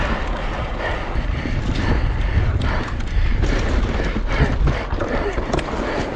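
Electric mountain bike ridden over rough ground: steady rumble of tyres and wind on the microphone, with frequent knocks and rattles from the bike jolting over bumps.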